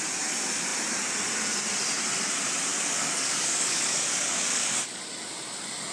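Road traffic on a wet road: a steady hiss of tyres on wet pavement over a low rumble as a coach bus drives off. About four and a half seconds in, it cuts abruptly to quieter traffic noise.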